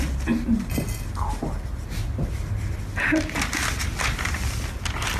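Paper and muslin rustling and crinkling as they are smoothed and handled on a table, with many small clicks and scratches as the fabric is pinned and marked.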